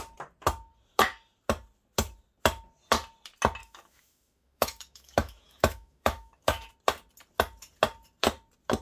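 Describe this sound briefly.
A big knife chopping down into a short log section to split it.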